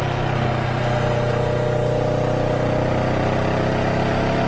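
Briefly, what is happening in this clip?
Honda Rebel 500's parallel-twin engine running under way. The engine pitch climbs steadily, with several brief dips and recoveries.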